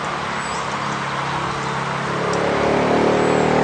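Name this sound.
engine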